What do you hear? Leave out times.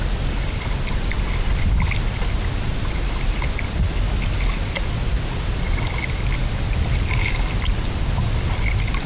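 Kayak paddle strokes dipping and dripping in calm water, over a steady low rumble.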